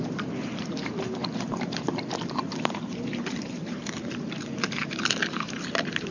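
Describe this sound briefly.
A German shepherd mix dog chewing a whole raw fish, with irregular wet crunches and bites as its teeth work through the bones.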